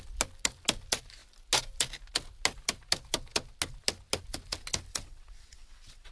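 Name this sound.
ice scraper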